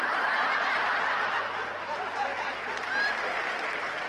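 Audience laughing, loudest at the start and slowly dying down.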